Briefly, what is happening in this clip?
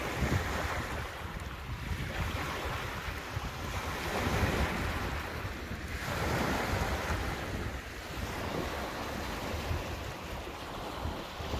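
Lake waves washing onto a rocky shore.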